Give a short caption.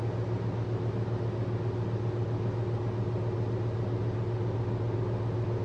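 Low, steady drone of a large container ship's diesel machinery under way.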